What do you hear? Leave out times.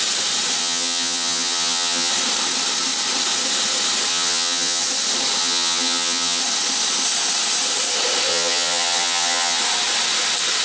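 2x72 belt grinder running steadily, its abrasive belt giving an even, loud hiss.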